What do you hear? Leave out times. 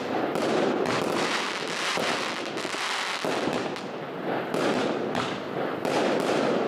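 A 16-shot 20 mm fireworks cake firing.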